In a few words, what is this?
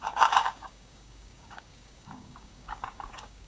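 metal parts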